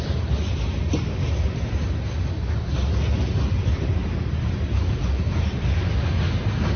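Freight train tank cars rolling past at close range: a steady low rumble of steel wheels on the rails, with scattered clicks from the wheels passing over the track.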